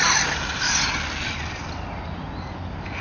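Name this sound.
RC car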